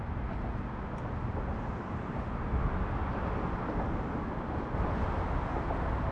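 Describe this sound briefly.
Boat motor running steadily while the boat is under way.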